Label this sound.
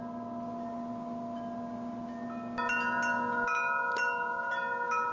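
wind chime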